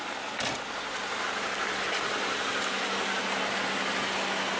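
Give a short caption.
Car and street noise.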